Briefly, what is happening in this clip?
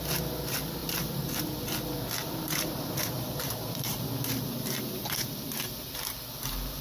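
Chopped cabbage, carrots and onion sizzling in garlic butter in a hot pan.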